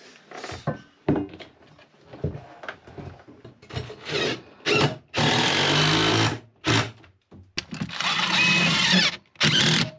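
Cordless power driver with a socket extension driving a fastener into a wooden boat frame. It runs in several short bursts and two longer runs of about a second and a half each, around five and eight seconds in.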